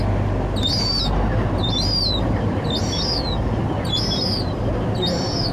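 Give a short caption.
Juvenile herring gulls begging.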